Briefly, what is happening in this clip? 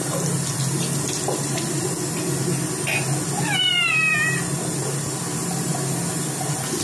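Scottish Fold kitten meowing loudly, about nine short meows that fall in pitch, spaced irregularly, as it protests having its paws bathed. A mixer tap runs steadily under the meows.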